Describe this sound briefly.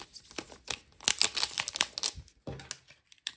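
Foil wrapper of a trading-card pack being torn open and crinkled by hand.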